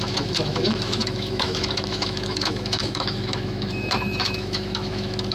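Irregular light clicks and taps of fingers handling the plastic parts and ribbon cables of an opened inkjet printer, with one sharper click nearly four seconds in, over a steady low hum.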